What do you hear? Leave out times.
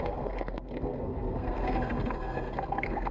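Bicycle ridden fast over a rough dirt trail: a steady, loud rumble of tyres and wind noise on the mount, with constant rattling and clicking from the bike over the bumps.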